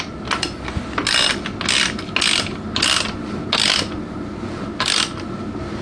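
Socket ratchet wrench clicking as a chain tensioner bolt is tightened: a few light clicks, then about seven short bursts of ratcheting at irregular intervals.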